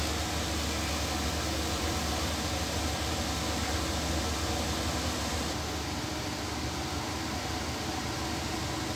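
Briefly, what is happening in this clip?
Jeanologia laser denim-finishing machine running while it engraves a design into denim: a steady mechanical hum with a held tone over an even rush of machine noise.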